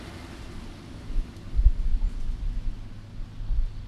Chambersburg, Trenton, NJ, USA - Night in Trenton
Rainy evening in Trenton, cars driving by
8 October